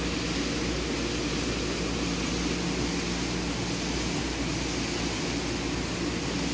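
Steady machinery noise with a low hum: a belt conveyor running while green coffee beans pour off its end roller in a continuous rushing stream onto a dump grate.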